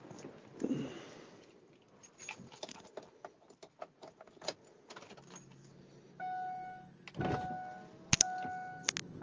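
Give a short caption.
Keys jangling and sharp clicks.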